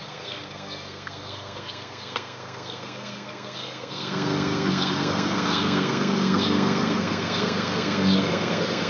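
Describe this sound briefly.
Steady low hum of a small boat's engine, with small birds chirping.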